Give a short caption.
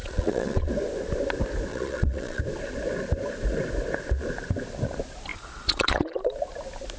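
Muffled gurgling and sloshing water picked up by an action camera sealed in its waterproof housing at and below the sea surface, with sharp clicks and irregular dull knocks against the case.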